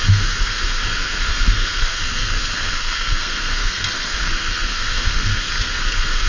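Steady, even hiss of rainforest background noise, with a low rumble on the microphone and a few faint ticks.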